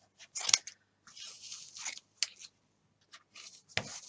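Scissors snipping through wool batts wound on cardboard, cutting a pom-pom tail open along its side: several separate snips with short gaps between.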